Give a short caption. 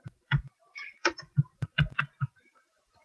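Computer mouse clicking: about a dozen irregular clicks and taps.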